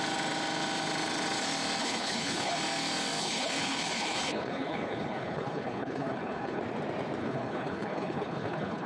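Gas-powered rescue saw running at full speed at a metal gate, a steady high-pitched engine whine with a harsh, gritty edge. It cuts off abruptly about halfway through, leaving a steady, quieter rushing noise.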